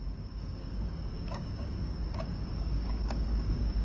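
Three small metallic clicks, about a second apart, as a coil spring is hooked out of a Bosch PE inline diesel injection pump with a wire hook. Under them runs a steady low rumble and a constant faint high whine.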